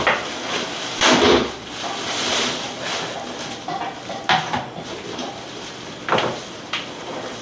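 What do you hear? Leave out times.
Plastic packaging bag rustling and crinkling as it is pulled off a food dehydrator, with a scattering of sharp knocks and clatters from the dehydrator's stacked trays being handled on a countertop.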